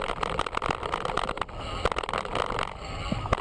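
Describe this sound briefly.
Wind rushing over a handlebar-mounted camera's microphone as a bicycle rides a dirt jump trail, with tyre noise on the dirt and brief knocks from the bike over bumps and landings.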